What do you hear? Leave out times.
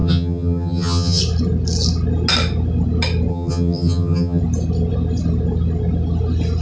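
Metal fork clicking and scraping against a bowl, with wet chewing sounds from eating salad.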